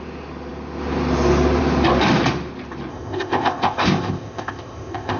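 John Deere backhoe's diesel engine running while its bucket beats a steel truck fuel tank, giving a series of metallic bangs and crunches; the loudest come about one and a half and three and a half seconds in.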